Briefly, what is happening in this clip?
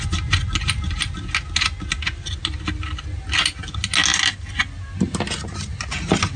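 A screw being backed out of a 3D-printed plastic robot stomach plate with a small screwdriver and the plastic parts handled.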